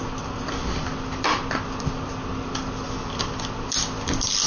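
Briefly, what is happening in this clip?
Small round snack containers being handled and opened on a table: scattered clicks and taps of lids and crinkling, tearing rustles of seals and packaging.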